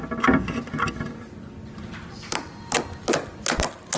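Glossy slime being worked by hand: soft squishing early on, then a quick run of about five sharp clicks and pops in the last second and a half as the slime is pressed.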